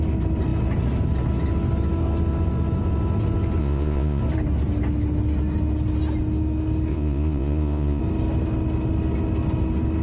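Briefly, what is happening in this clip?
Single-deck bus driving under power: a deep engine drone under a loud, hoover-like whine.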